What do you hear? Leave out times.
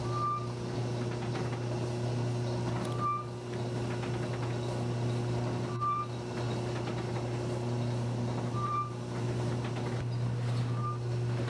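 Flour mill machinery running, with the wooden bolter turning.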